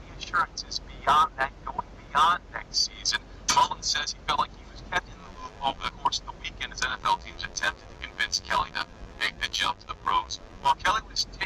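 Speech: a person talking without a break, in the quick rise and fall of news-report delivery.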